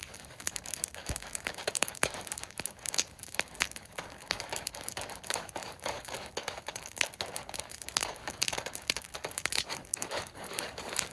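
Jiffy Pop popcorn popping in its foil pan over a campfire: many quick, irregular pops and crackles.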